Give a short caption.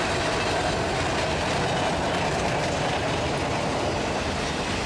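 Norfolk Southern autorack freight cars rolling past close by: a loud, steady rumble of steel wheels on the rails.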